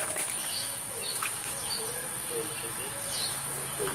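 Outdoor ambience: a steady high-pitched insect drone with short, repeated bird chirps, and a few light clicks of PVC pipe and fittings being handled.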